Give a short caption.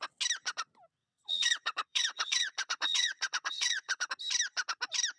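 Grey francolin calling loudly in long runs of rapid, repeated shrill notes.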